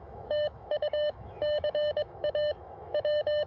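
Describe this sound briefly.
Morse code (CW) from the speaker of an Icom HF transceiver tuned to the 20-metre CW segment: a single steady tone, switched rapidly on and off, over band static.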